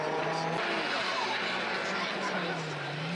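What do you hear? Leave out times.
Audi Quattro rally cars' turbocharged five-cylinder engines revving hard through the corner, the engine note rising and falling again and again with throttle and gear changes.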